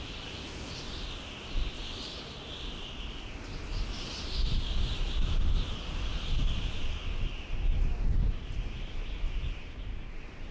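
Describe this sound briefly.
A chorus of birds chirping over one another, with wind rumbling on the microphone, swelling and easing.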